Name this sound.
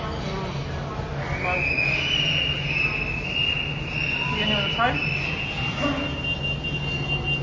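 scream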